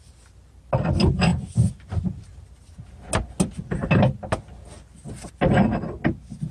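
Metal clanks, knocks and scrapes in three short bursts as a house jack under a floor beam is turned by hand, a couple of turns at a time, to lift a sagging floor; a single knock near the end.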